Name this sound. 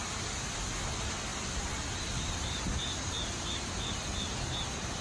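ambient noise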